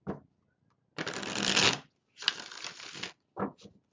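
A deck of tarot cards being shuffled by hand: two longer runs of rapid card flutter, the first the loudest, with brief card noises just before and near the end.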